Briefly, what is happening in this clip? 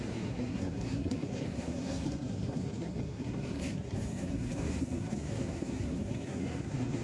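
Fishing boat's engine running steadily while under way: a loud, even drone with water and wind noise over it, and light knocks now and then.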